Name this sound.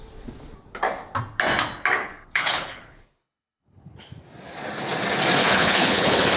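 knocks and noise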